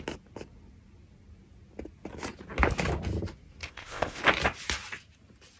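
Pages of a large picture book being turned and handled: faint paper rustles and small clicks in two short spells, about two seconds in and again about four seconds in.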